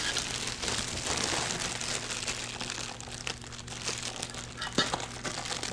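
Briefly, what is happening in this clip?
Clear plastic bag crinkling as a pit-bike exhaust header pipe is pulled out and the bag is handled.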